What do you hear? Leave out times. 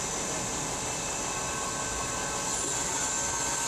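Okuma CNC lathe running a program in single block with the feed turned down, its spindle turning at about 570 rpm: a steady machine hum with faint whining tones.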